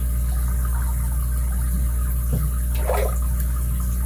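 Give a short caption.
Lock picking: a few faint clicks of the pick and tension wrench working the pins of a lock, over a steady hum and hiss.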